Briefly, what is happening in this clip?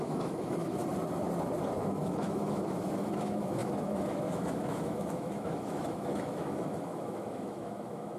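Melbourne W6-class tram running along the track.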